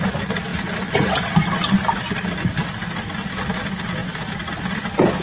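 Water poured into a stainless steel pot already holding vinegar, splashing from about a second in, over a steady low hum. A single sharp knock near the end is the loudest sound.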